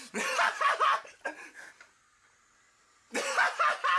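A man laughing hard in two loud bouts of wheezing, bark-like laughter, with a quiet gap of over a second between them.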